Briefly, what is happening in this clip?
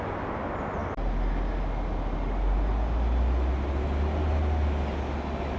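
Steady rumble and hiss of distant road traffic.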